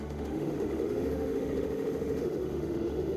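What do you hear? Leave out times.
Scale RC crawler truck driving slowly with a steady engine-like drone.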